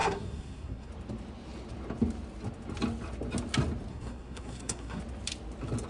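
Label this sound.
microwave oven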